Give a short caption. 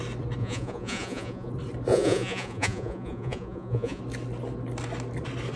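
Tortilla chips being bitten and chewed close to a clip-on microphone.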